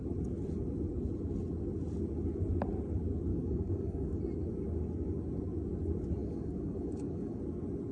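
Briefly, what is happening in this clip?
Turboprop airliner's engine and propeller running at low power during taxi, heard inside the cabin as a steady low rumble.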